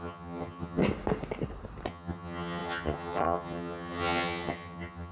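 A person chewing a mouthful of soft, mushy pease pudding taken off a metal spoon: quiet mouth and chewing noises with a few light clicks, and a breath out through the nose about four seconds in.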